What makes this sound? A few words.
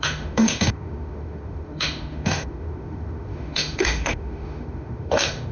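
plastic straw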